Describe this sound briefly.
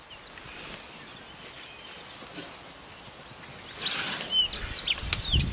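Wild birds chirping and calling with short rising and falling whistles over a steady outdoor hiss.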